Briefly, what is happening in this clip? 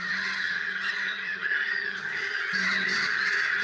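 A black-headed gull colony calling without pause, many birds' cries overlapping into a dense chatter.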